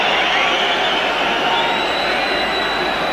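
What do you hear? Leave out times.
Large stadium crowd keeping up a steady din of voices and chanting.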